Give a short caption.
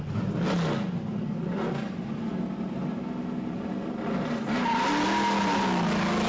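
Drift cars' engines revving hard, the pitch rising and falling repeatedly.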